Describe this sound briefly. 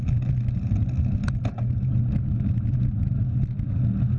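Steady low rumble of a mountain bike rolling fast over a gravel forest road, picked up by a handlebar-mounted action camera: wind on the microphone mixed with tyre and frame vibration, with occasional clicks and rattles from the gravel and the bike.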